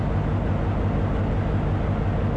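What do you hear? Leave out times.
Sri Lanka Railways Class M6 diesel locomotive engine idling steadily, recorded close beside its engine compartment: an even, low, pulsing engine beat with a constant hum.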